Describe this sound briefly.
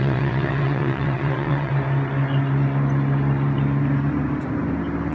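Steady hum of an engine running.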